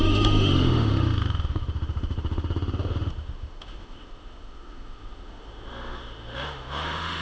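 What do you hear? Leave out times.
Motorcycle engine revving up and down.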